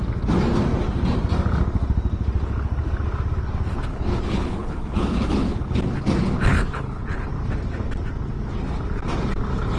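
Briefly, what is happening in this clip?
Aprilia SR150 scooter's single-cylinder engine running while it rides over a loose, rocky dirt track, with repeated knocks and clatters from stones under the wheels and suspension over a steady rush of wind on the mic.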